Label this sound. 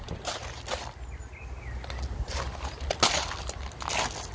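footsteps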